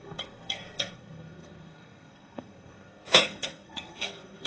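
Metal kitchenware clinking as oil is spooned into a frying pan: a few light clinks, then a louder clatter of several clinks a little over three seconds in.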